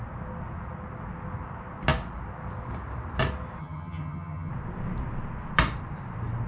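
Three sharp metal knocks with a brief ring, spaced about a second and then two and a half seconds apart, as a metal rule and square are set down and knocked against a bare aluminium wing spar. The last knock is the loudest. A low steady hum runs underneath.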